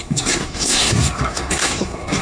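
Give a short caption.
Close-up eating sounds of someone biting and chewing roast chicken on the bone, with scattered wet mouth smacks and small clicks.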